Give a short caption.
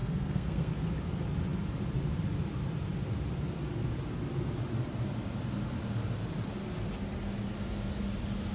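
Gas furnace running with a steady low rumble, plus a faint steady high whine.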